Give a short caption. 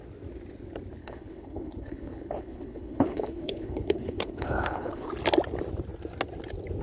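Wading through shallow seawater in rubber chest waders: water swishing and sloshing around the legs with each step, with scattered sharp clicks and knocks.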